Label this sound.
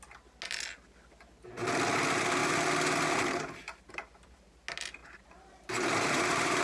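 serger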